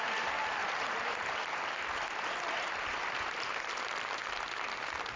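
Theatre audience applauding, a dense clapping that eases off slightly near the end.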